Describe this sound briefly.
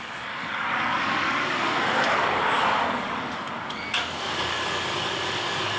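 Bideli 2 kg propane drum coffee roaster running as it preheats.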